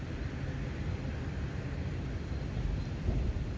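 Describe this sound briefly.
Steady low outdoor rumble of traffic or machinery noise, with a few faint sharp clicks.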